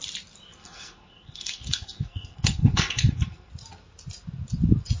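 Eating pakhala (rice soaked in water) by hand: soft, irregular wet squelches and chewing sounds begin about one and a half seconds in, with light clinks of bangles on the wrist.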